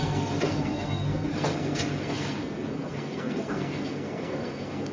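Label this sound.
hydraulic elevator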